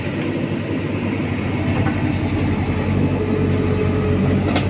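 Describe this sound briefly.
Diesel engine of a double-drum road roller running steadily.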